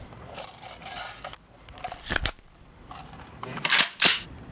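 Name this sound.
machine gun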